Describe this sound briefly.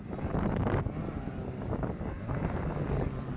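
Stock car engines running hard on a dirt track, several at once.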